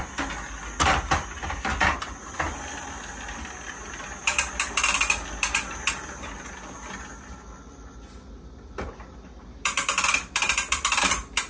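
Hard plastic toy trucks clattering and clicking as a small child pushes them along and knocks them together on a cabinet top: a few single knocks, then two runs of rapid clicking, one about four and a half seconds in and one near the end.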